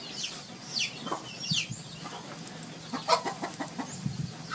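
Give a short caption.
Chickens clucking.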